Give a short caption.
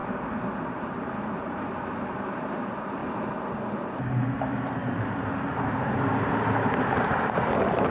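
Supercharged 6.2-litre V8 of a Dodge Charger SRT Hellcat Redeye running with a deep rumble.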